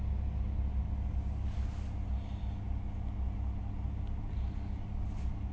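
Steady low machinery hum, with a faint brief hiss about two seconds in and again near the end.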